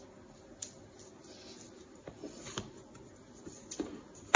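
Cardboard box being handled on a hard tabletop and a pair of scissors worked at its seal sticker: scattered light taps and rustles, with a sharp click near the end, the loudest sound.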